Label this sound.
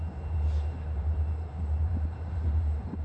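train horn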